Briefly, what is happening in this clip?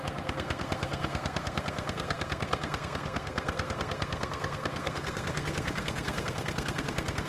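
Single-cylinder diesel engine (Kubota ZT155) of a two-wheel walking tractor running steadily under load as the tractor pulls its steel cage wheels through deep mud, with a rapid, even chug of exhaust beats.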